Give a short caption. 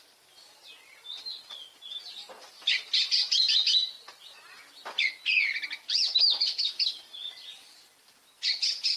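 Oriental magpie-robin singing.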